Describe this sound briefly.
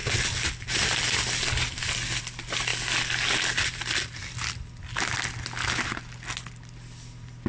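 Plastic snack packets and bubble-wrap packaging crinkling as they are handled, in irregular bursts.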